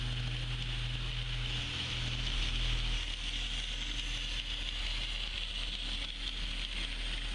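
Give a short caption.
HO scale model train rolling along the track: steady electric-motor hum with the running noise of wheels on the rails.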